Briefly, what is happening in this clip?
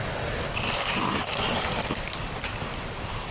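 Paper and card being handled.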